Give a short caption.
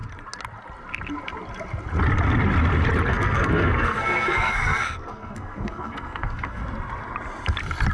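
Scuba diver breathing underwater through a regulator.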